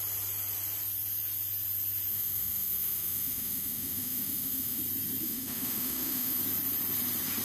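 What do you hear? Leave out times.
Bialetti moka pot on an induction hob, hissing steam from its spout as it keeps boiling.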